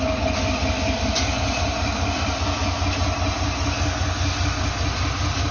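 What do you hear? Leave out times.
Diesel-hydraulic shunting locomotive (TGM4B) running under a steady low engine rumble as it moves a cut of hopper and tank wagons, with occasional sharp clicks of wheels over rail joints. A thin whine comes and goes over the rumble.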